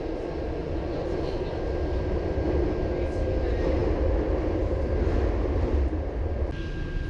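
Inside a Taipei Metro train car: the steady low rumble of the train running, growing louder through the middle and dropping off sharply near the end.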